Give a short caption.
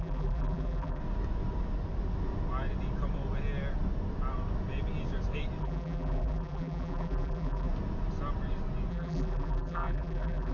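Steady low rumble of engine and road noise inside a semi truck's cab at highway speed.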